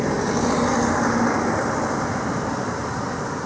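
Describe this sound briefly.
Steady outdoor background noise, with a motor vehicle passing.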